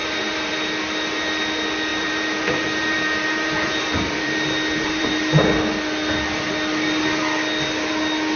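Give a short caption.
Stainless-steel wet/dry shop vacuum running steadily, sucking up cleaning slurry from a hardwood floor.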